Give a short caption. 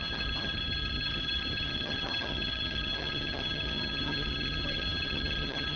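Level-crossing warning bell ringing without a break while a passenger train rolls past, its wheels clicking regularly over the rail joints.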